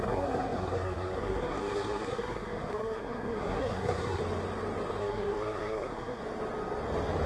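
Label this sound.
wood chipper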